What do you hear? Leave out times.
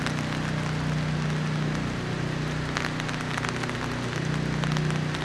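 Steady hiss of rain with many small scattered drip ticks, over a low steady hum.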